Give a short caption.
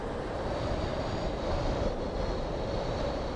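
Steady rushing wind mixed with the wash of breaking sea surf, swelling gently and easing off with no clear breaks.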